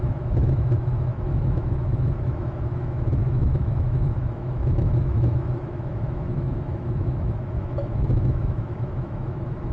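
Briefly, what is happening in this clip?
Steady low rumble with a faint hiss above it: the outdoor background noise picked up by a nest webcam's microphone.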